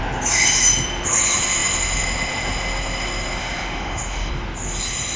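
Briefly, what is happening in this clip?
Wheels of a slow-moving Class 185 diesel multiple unit squealing on curved track.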